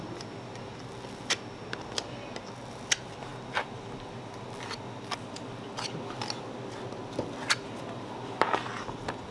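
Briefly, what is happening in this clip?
Clear plastic cube cake containers clicking and tapping as they are handled, lidded and set down on a stainless-steel counter.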